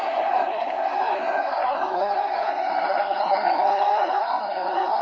Sound effects > Vehicles
tram driving by1
Sound of a a tram drive by in Hervanta in December. Captured with the built-in microphone of the OnePlus Nord 4.
field-recording, tram